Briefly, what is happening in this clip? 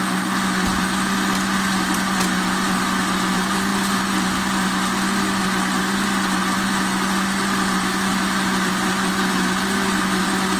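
Countertop electric blender running steadily as it blends garlic sauce, a constant motor hum with a whirring hiss.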